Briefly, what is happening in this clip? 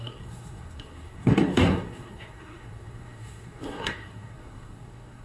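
Ratcheting crimper clicking through its ratchet as a female PC power-connector terminal is crimped onto a wire.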